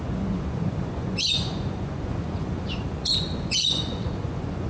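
Lovebird giving short, shrill chirps: one about one and a half seconds in, then three in quick succession about a second and a half later, the last the loudest.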